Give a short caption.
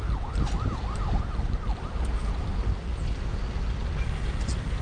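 Road traffic noise, a steady low rumble of passing vehicles.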